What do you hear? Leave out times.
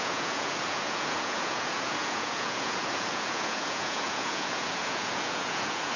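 Whitewater rapid: river water pouring over rocks and churning in a hole, a loud, steady rush that does not change.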